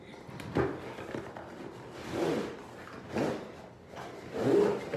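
A tripod's cardboard box and packaging being opened and handled: a sharp knock about a second in, then several short rustling scrapes.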